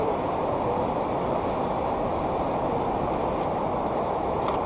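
Steady rushing noise of the flooded river Lomme pouring across the town, with two faint short clicks near the end.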